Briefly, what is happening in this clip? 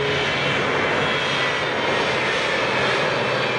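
Jet engines of a Boeing 767-300 freighter running at taxi power as it rolls past.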